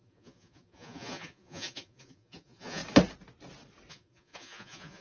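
A blade slicing through blue painter's tape along the top of a cardboard box, in short scraping strokes, with a sharp snap about three seconds in as the tape and cardboard flap are pulled open.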